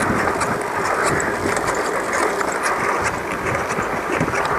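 Road bike rolling along a tarmac lane: a steady hiss of tyre and wind noise, with scattered light ticks and rattles.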